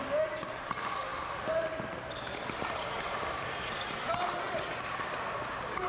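Pickleball paddles hitting the ball in a rally: several short, sharp pops, the loudest about half a second, two seconds and four seconds in, over distant voices.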